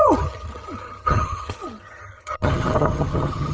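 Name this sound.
mountain bike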